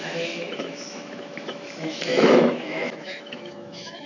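Mostly near silence, room tone, with one short breath from a person about two and a half seconds in.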